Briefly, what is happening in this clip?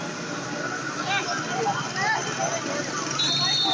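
Football-pitch ambience: scattered distant shouts and voices of players over a steady hum of road traffic.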